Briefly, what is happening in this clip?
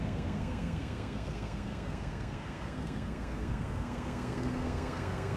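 Volvo fire engine's diesel engine idling.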